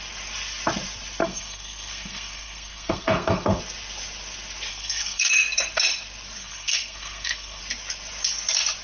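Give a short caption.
Wooden spatula knocking and scraping against a nonstick frying pan as udon noodles with prawns and vegetables are stir-fried, in irregular taps over a faint sizzle.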